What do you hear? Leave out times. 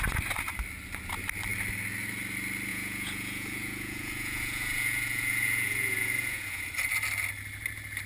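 Can-Am ATV engine running while being ridden over a dirt road, its pitch rising and falling with the throttle.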